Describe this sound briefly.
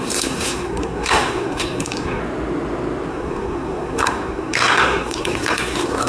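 Thick slime being squeezed, tipped out of a jar and pressed by hand, making scattered short wet clicks and pops, about a dozen in all.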